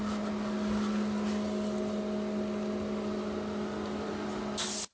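Plasma cutting rig (PrimeWeld Cut60 plasma cutter and its air supply) running with a steady low hum and a hiss of air. About four and a half seconds in there is a brief loud burst of hiss, then the sound cuts off suddenly.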